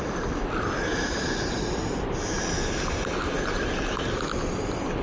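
Spinning reel being cranked to bring in a hooked catfish: a soft whir with a few scattered light clicks over a steady rushing noise.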